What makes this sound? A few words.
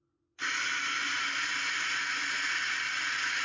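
coffee grinder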